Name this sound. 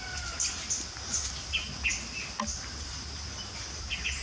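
birds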